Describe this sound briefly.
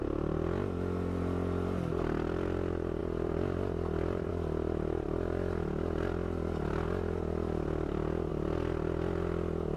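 Honda TRX400EX ATV's single-cylinder four-stroke engine, heard from the rider's seat.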